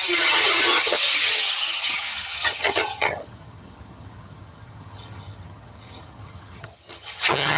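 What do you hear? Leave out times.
Angle grinder with a cutting disc cutting sheet steel.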